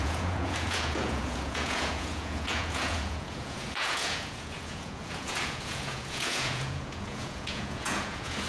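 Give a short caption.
Plastic packaging rustling and crinkling as parts are unwrapped on a stainless steel table, with scattered knocks and clatters of items being handled.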